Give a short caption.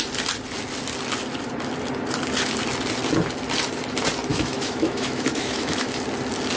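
Clear plastic wrapping crinkling and crackling as it is handled and pulled off a gift box, in irregular rustles with a few sharper crackles.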